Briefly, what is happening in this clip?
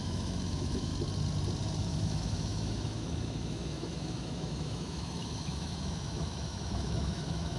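Car engine running with road noise, heard from inside the moving car.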